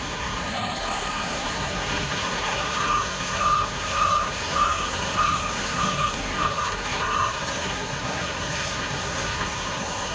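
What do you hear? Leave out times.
Dennis Dual Control side-loading garbage truck's engine running as it moves slowly up to the kerbside bins.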